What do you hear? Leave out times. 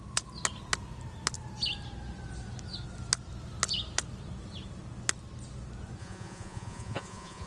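Chicken-coop sounds around a hen.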